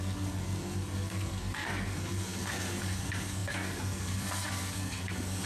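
Food sizzling and crackling in hot oil in a large wok while a metal spatula stirs and scrapes it, with several short scraping strokes.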